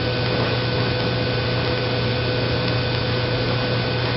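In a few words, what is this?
electrical hum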